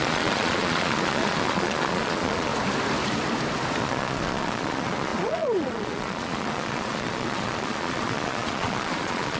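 Shallow mountain creek rushing and splashing over rocks, a steady, close-up rush of water.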